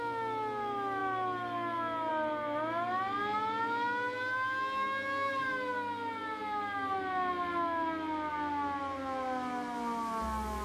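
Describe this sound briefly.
Roof-mounted original siren of a VW Type 2 bay-window Kombi ambulance sounding a wail.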